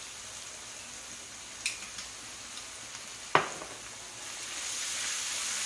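Squid, onion and chilli sizzling in an aluminium wok, with a single sharp knock about three and a half seconds in. The sizzle grows louder as a metal spatula stirs the pan, then cuts off suddenly.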